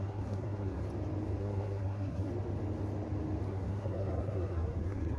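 Steady low rumble of outdoor background noise, like traffic or machinery, with no distinct event standing out.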